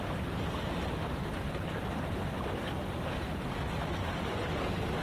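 Steady wind rumbling on the microphone over harbour water, with no distinct engine note or other event standing out.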